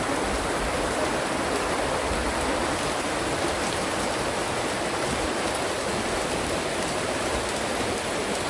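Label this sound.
stream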